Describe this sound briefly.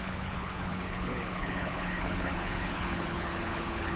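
A steady engine drone that does not change in level or pitch, with a faint steady whine above it.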